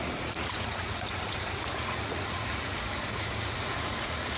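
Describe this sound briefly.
A kayak being paddled on calm water: a steady rush of water along the hull, with small splashes and drips from the paddle.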